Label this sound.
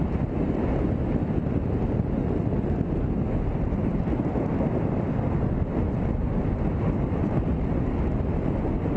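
motorcycle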